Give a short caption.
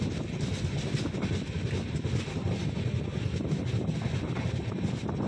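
Steady rumble of a moving passenger train heard from an open coach doorway: wheels running on the rails with scattered sharp clicks, and wind buffeting the microphone.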